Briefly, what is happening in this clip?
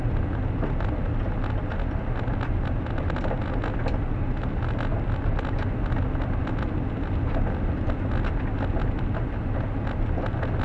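A car driving at a steady pace: constant low road and tyre rumble with many faint ticks throughout, picked up by a dash camera.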